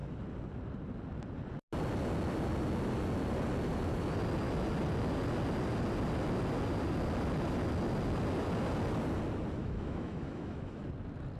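Wind rushing over the onboard camera of a RocHobby V-tail RC glider in flight. The rush cuts out for an instant about one and a half seconds in, then comes back louder, with a faint high whine over it, and eases off again near the end.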